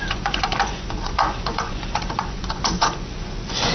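Typing on a computer keyboard: faint, irregular key clicks, a few a little louder than the rest.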